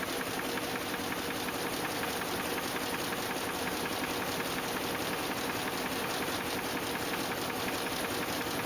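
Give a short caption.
Envelope folding and gluing machine running at speed: a fast, steady mechanical clatter with a constant hum underneath.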